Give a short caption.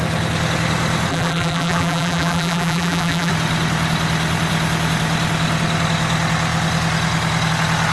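Detroit Diesel 8V92TA two-stroke V8 turbo diesel in a bus, idling steadily to let the turbocharger cool down after a drive.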